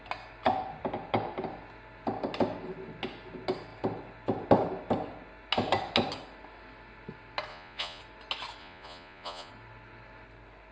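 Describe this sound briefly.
A metal spoon tapping and scraping against an immersion blender's metal foot and a glass jug, knocking off blended tangerine puree.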